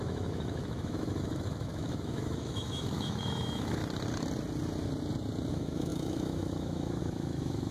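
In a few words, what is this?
motorcycles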